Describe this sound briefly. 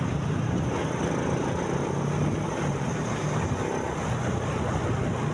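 Motorcycle engine running steadily while riding, with road and traffic noise.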